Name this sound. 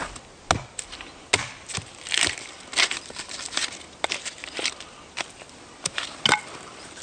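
saw and hatchet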